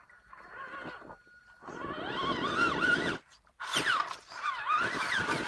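Traxxas Summit RC truck's electric motor and geared drivetrain whining in bursts as it climbs wet rocks. The pitch rises and falls with the throttle, and the sound cuts out briefly about one and a half seconds in and again about three and a half seconds in.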